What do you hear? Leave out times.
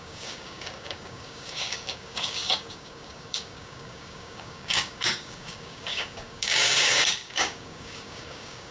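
Manual punched-card key punch being operated.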